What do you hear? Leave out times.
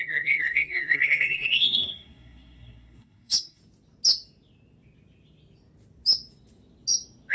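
White-rumped shama (murai batu) singing.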